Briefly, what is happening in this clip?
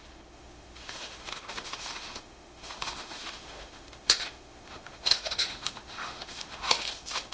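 Close-miked handling sounds of an unboxing.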